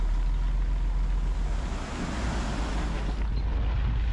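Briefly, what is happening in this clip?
Heavy diesel earthmoving machinery, a bulldozer and dump trucks, running steadily under load.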